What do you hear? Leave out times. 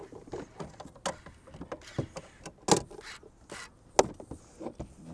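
Scattered knocks and clicks of gear against a fishing kayak's hull, with a few brief water swishes, while a hooked northern pike is played on a baitcasting rod.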